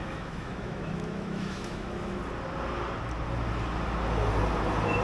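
Road traffic noise, with a motor vehicle's engine rumble growing louder in the second half, as if a vehicle is drawing close.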